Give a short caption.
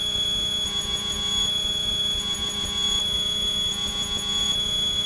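A steady high-pitched tone over a low, muffled drone of the light airplane's engine and propeller, as picked up in the cockpit.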